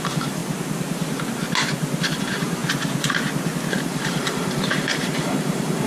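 Small clicks and light handling noises from a Bersa Thunder 9 Pro XT pistol's metal frame and grip panel being handled and fitted by hand, with one sharper click a little under one and a half seconds in and a few fainter ones later.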